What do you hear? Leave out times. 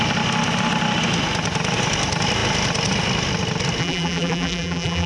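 Small dirt-track race car's engine running steadily at low speed, heard close from a camera mounted on the car as it rolls around the track.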